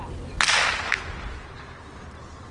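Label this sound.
whip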